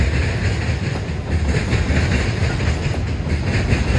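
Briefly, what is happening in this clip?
CN freight train cars rolling past close by: a steady rumble of steel wheels on the rails with clickety-clack over the rail joints.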